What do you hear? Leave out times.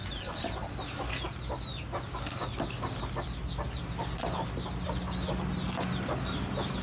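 Chickens clucking in the background, with the sharp clicks of a knife chopping long beans on a wooden board. In the last part, water splashes and runs into a steel bowl of vegetables.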